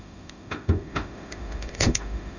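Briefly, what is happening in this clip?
A few soft knocks.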